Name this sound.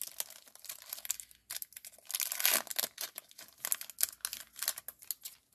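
card wrapper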